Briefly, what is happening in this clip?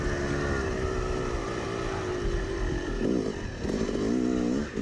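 Yamaha two-stroke dirt bike engine revving hard while riding at speed, its pitch climbing and dropping again and again as the rider works the throttle and shifts.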